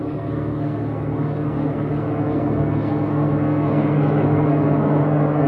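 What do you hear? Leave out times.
Cessna 172 floatplane flying low past with its propeller engine droning steadily.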